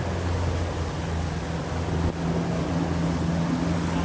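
A sailboat's motor running steadily with a low hum, pushing against the river current through choppy water, over a constant rush of wind and water.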